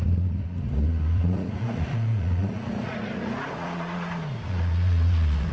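Car engine revving up and down again and again, loud, with a rushing hiss around the middle as it revs.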